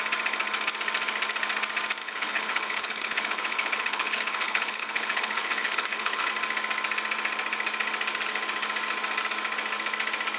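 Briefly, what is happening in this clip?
A small motor running steadily: an even mechanical whir with a constant hum, unchanging throughout.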